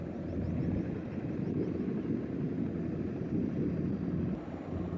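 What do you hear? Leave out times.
Kubota DC-105X rice combine harvester working through a paddy: its diesel engine and threshing machinery run steadily under load.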